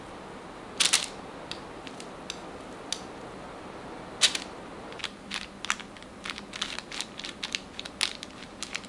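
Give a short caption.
Scattered light clicks, taps and crunches of small objects being handled.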